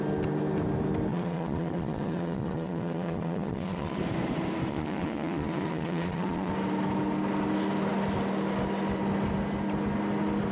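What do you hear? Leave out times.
Snowmobile engine speeding up.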